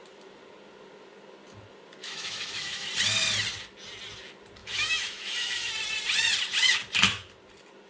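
Cordless electric screwdriver driving screws into a plastic RC car chassis. It starts about two seconds in and runs in several short bursts, its motor whine rising and falling in pitch as it speeds up and slows, then stops near the end.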